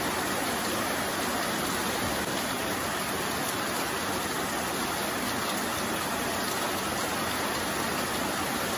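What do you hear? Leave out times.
Heavy rain falling steadily, an even rushing hiss.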